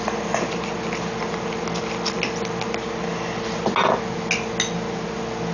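Light clinks and knocks of tableware, with a louder clatter about three and a half seconds in as a small cup is handled on the table, over a steady hum.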